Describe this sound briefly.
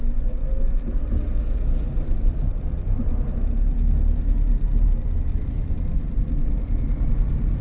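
Tram heard from the driver's cab, standing with a low hum and a few sharp clicks.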